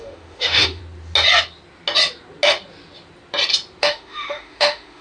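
Steel spoon scraping and knocking against a ceramic plate in about eight short, separate strokes, pushing crumbly khoya off the plate into a bowl.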